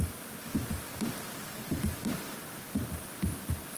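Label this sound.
thumps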